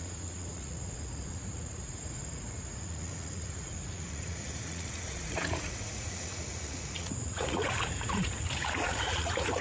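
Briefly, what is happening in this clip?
Small engine-driven water pump running steadily at a distance, a low, even drone.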